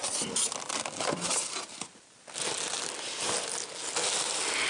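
Styrofoam packing scraping and creaking as it is lifted out of a cardboard box, then, after a short pause about one and a half seconds in, a plastic wrapping bag rustling and crinkling as it is pulled off.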